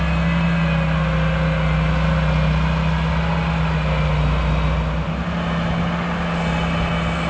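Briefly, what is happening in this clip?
John Deere 8320RT tracked tractor's 9-litre six-cylinder PowerTech diesel running under load while pulling a semi-mounted reversible plough.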